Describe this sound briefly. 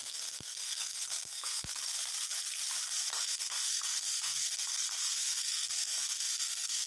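Chopped onion, garlic and bird's eye chillies sizzling in hot oil in a non-stick pan, being sautéed until fragrant.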